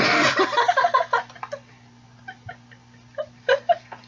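Two young women giggling and laughing, loudest in the first second and a half, then trailing off into quieter bursts of breathy laughter, over a faint steady low hum.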